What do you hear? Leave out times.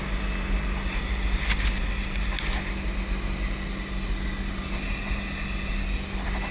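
Wind buffeting the microphone of a camera carried by a parasailer high above the water, heard as a steady low rumble.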